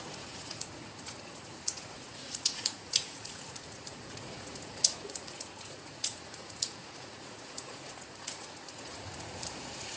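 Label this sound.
rain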